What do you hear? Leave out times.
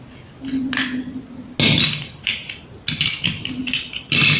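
Plastic pieces of a cheap Rubik's cube clicking and snapping as it is prised apart by hand, in irregular sharp clicks with about half a dozen louder snaps, and small pieces knocking on the table.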